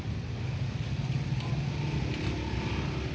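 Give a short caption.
Low, steady engine rumble of a nearby motor vehicle over general street-market noise.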